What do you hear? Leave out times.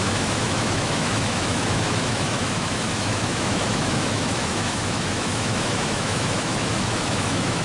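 White water of the Nile at Murchison Falls rushing and crashing over rocks, a loud, steady, unbroken noise.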